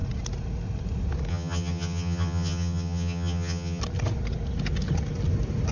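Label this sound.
pliers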